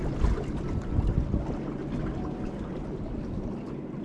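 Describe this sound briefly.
Wind buffeting the microphone, gusting louder a few times, over water washing against the jetty rocks and a faint steady low hum.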